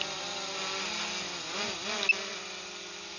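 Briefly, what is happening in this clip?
Quadcopter drone hovering, its propellers giving a steady multi-pitched whine that wavers up and down as the motors adjust speed.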